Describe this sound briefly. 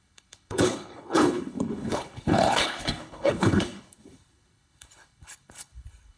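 Soft modelling clay and its plastic piping bags being squeezed, torn and pressed onto slime.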